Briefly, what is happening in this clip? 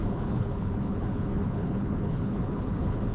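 Mini John Cooper Works GP (R53) supercharged 1.6-litre four-cylinder running under sustained load at high autobahn speed, over a steady rush of road and wind noise.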